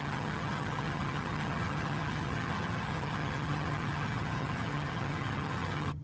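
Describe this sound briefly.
Car driving.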